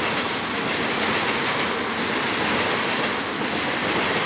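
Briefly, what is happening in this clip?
A freight train of tank cars rolling past: a steady rolling noise of steel wheels on rail, with repeated clicks as the wheels pass over rail joints.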